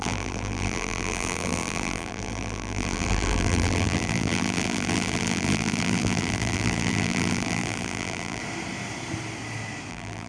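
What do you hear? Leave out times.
Iveco ACCO garbage truck's diesel engine running, with two sharp knocks.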